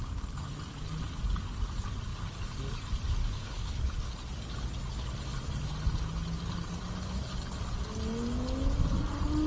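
Water running and trickling in a drain ditch, over a steady low rumble. Near the end a low hum rises in pitch and grows louder.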